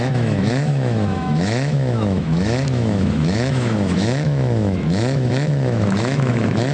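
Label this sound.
car engine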